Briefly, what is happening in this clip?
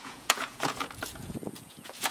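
A cardboard speaker box and its styrofoam packing being grabbed and knocked about on concrete.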